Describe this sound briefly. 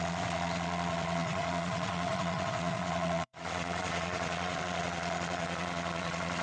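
An engine idling steadily.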